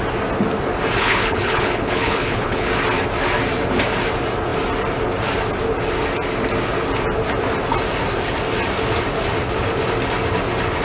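Kitchen scouring pad wet with lacquer thinner scrubbed back and forth over a painted motorcycle fuel tank, about one and a half strokes a second, to strip a coat of black spray paint.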